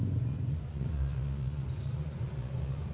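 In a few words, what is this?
motor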